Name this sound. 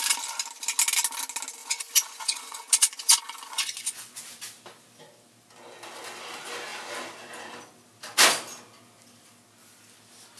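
spray gun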